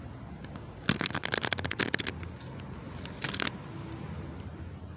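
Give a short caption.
A deck of cards being shuffled.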